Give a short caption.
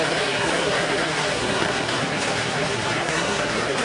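Bobcat S220 skid steer's diesel engine running steadily while the machine works on tracks in deep mud.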